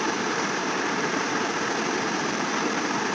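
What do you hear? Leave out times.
Steady, even mechanical background noise, like a running machine.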